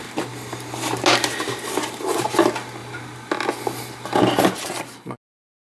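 Hands handling a white cardboard box: light scrapes and rustles of card, with a few sharp taps, the clearest about a second in. The sound cuts off suddenly about a second before the end.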